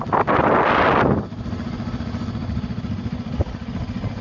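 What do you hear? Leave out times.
Vehicle engines running on the dunes with a steady hum.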